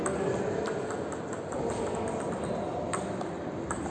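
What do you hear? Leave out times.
Table tennis rally.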